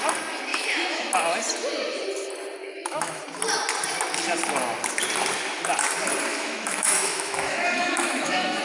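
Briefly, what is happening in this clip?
Table tennis balls clicking off rackets and table tops in quick, irregular rallies, with strikes overlapping from more than one table.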